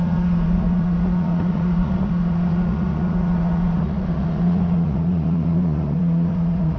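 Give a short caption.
Race car engine heard from the driver's seat under hard running.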